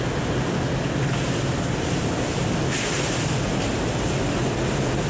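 Steady rushing noise with a constant low hum as a river-rapids raft rides the conveyor lift ramp up to the station: water running and the lift machinery. A short louder hiss comes a little past halfway.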